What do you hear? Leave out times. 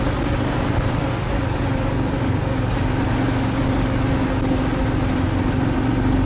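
Steady engine and road noise of a vehicle driving slowly.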